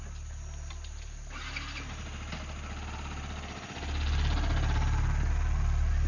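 Motorcycle engine running steadily at idle, getting clearly louder about three and a half seconds in as the bike pulls away, with a thin steady high-pitched tone over it.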